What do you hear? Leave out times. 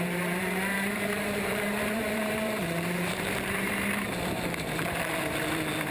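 Racing kart engine heard onboard at race pace. Its pitch climbs steadily.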